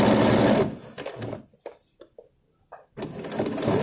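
Electric sewing machine stitching in a fast run. It slows to a few single stitches and stops about a second in, then starts up again about three seconds in.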